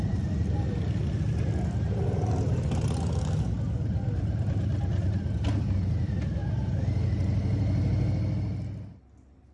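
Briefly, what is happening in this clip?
Harley-Davidson V-twin motorcycle engine running steadily under way at low speed, heard from the rider's seat.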